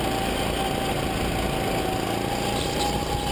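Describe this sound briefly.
Rental go-kart engine running at high revs, heard from the driver's seat.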